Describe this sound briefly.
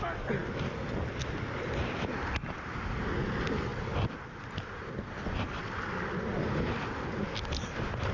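River whitewater rushing and splashing around an inflatable kayak as it is paddled into a rapid, growing louder as the boat enters the rough water, with wind and spray buffeting the camera's microphone.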